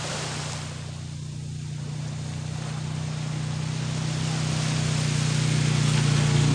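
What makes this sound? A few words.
ocean waves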